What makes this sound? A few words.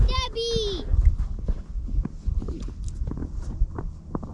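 children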